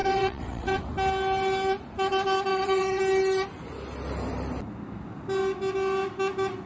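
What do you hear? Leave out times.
Lorry horns sounded by passing trucks, in a run of short clips.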